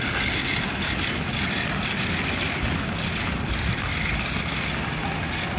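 Wind noise on the microphone, with a faint high whir that swells and fades from a toy RC car's electric motor running on the track.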